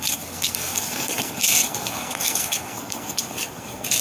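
Light footsteps and scattered clicks of people walking on a concrete sidewalk, with rustling of clothes and backpacks and a short rustle about one and a half seconds in.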